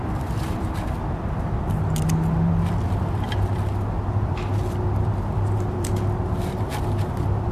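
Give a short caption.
Leather leaf fern fronds rustling and stems ticking as they are pushed into a taped glass cube vase: scattered short clicks and rustles, over a steady low hum.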